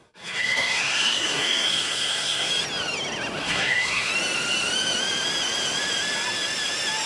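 Electric motor and gears of a large remote-control monster truck whining steadily, the pitch dropping and climbing back once midway as it slows and speeds up again, with faint surf underneath.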